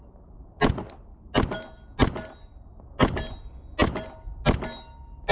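Glock 17 Gen 4 9mm pistol firing eight shots at a steady, unhurried pace, a little under a second apart. Each shot is a sharp crack followed by a short ring.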